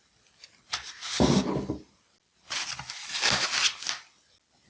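Handling noise of unpacking. The plastic mixer body is set down on a wooden table with a knock, then the stainless steel whisk attachment is pulled out of a polystyrene foam insert with scratchy rustling and a few sharp clicks.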